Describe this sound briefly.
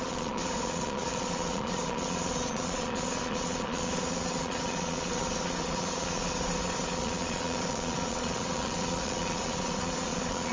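Gravity-feed paint spray gun hissing as compressed air atomises freshly mixed, catalysed paint.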